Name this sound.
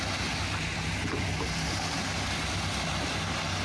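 wind and waves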